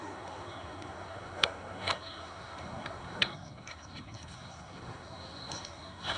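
A few light clicks and taps of empty aluminium drink cans being set in place on one another, against near silence.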